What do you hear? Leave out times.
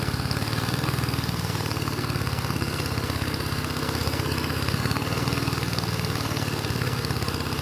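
Small single-cylinder engine running steadily, belt-driving a generator that feeds an electric stick welder; the crackle and hiss of the welding arc run over the engine.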